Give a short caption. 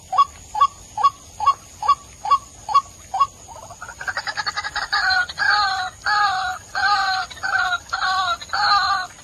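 White-breasted waterhen lure recording.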